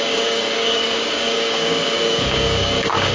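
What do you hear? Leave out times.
Small hammer tapping pins into a model ship's wooden deck.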